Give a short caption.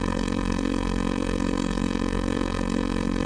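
Steady electrical hum and buzz with a faint low throbbing, unchanging throughout.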